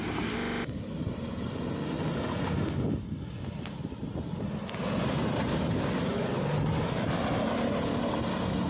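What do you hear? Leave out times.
Suzuki Grand Vitara 4x4's engine revving up and down as the SUV ploughs through mud and standing water, its tyres throwing up muddy water.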